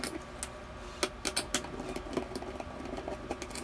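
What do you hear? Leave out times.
Quick small clicks and ticks of a hand screwdriver turning screws into a plywood jig plate, over a steady hum.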